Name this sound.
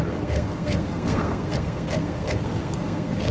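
dubbing brush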